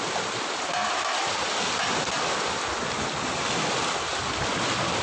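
Small waves washing onto a pebble beach, with wind on the microphone. Four short sharp clicks in two pairs come between about a half and two and a half seconds in.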